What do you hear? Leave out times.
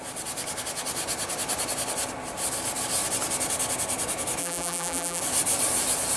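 Green Scotch-Brite pad scrubbed rapidly back and forth across a Kohler KT17 piston crown, scouring off carbon deposits.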